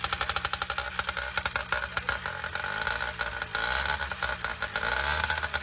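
Two-stroke motorized-bicycle engine just started on its pull start and running fast with rapid popping, revving up and down, with the choke still on.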